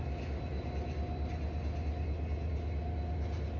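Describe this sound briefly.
WDG-4D diesel-electric locomotive standing with its engine idling.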